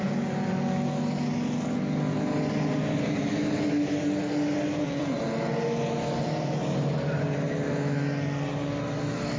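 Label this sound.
race cars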